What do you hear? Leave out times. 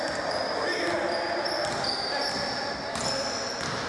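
Basketball bouncing on a wooden gym floor during live play, with irregular thuds, short sneaker squeaks and players' voices calling out, all echoing in a large hall.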